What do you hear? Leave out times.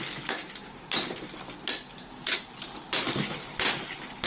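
Hammer blows chipping at the concrete seal of a tomb niche, breaking it open.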